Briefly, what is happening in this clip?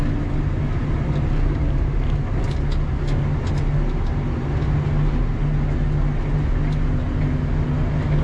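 Doosan DL250 wheel loader's diesel engine running steadily while plowing snow, heard from inside the cab, with a fainter whine that glides up and down in pitch several times.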